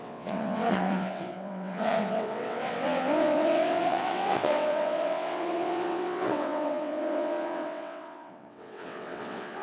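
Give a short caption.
Ferrari FXX K test mule's V12 under hard acceleration: the revs climb and drop sharply at each quick upshift, fade as the car pulls away.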